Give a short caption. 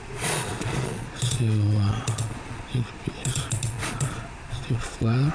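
Computer keyboard typing and mouse clicks: scattered short, sharp key taps and clicks, irregularly spaced, some in quick runs.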